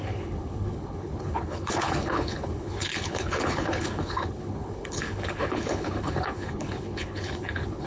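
Thick photobook pages being turned in a metal ring binder: soft paper rustling and sliding with light clicks, the loudest page turn about two seconds in.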